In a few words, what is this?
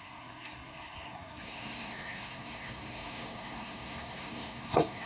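insects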